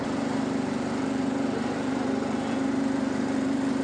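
Grading machine running with its brush roller turning, giving a loud, steady mechanical hum with one constant low tone.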